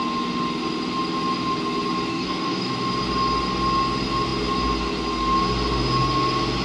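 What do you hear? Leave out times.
Mitsubishi Fuso dump truck's diesel engine pulling up a muddy slope, with a steady high whine over the engine note. It grows steadily louder as the truck comes closer.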